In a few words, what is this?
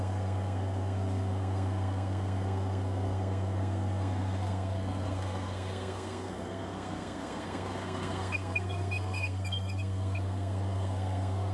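track loader engine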